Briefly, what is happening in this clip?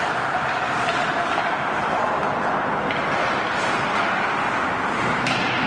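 Ice hockey play on an indoor rink: a steady hiss of skate blades on the ice, broken by scattered sharp clacks of sticks and puck.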